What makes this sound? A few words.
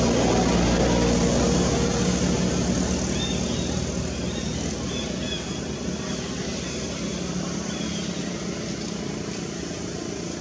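engine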